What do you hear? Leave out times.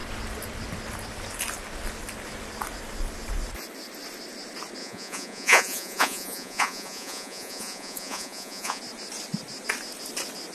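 A steady, high-pitched chorus of insects chirring in coastal scrub, with scattered light clicks over it.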